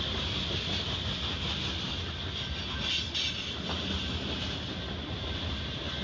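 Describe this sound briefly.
Freight train cars rolling past close by: a steady rumble of steel wheels on rail under a constant high squeal, with a few sharp clacks as wheels cross rail joints.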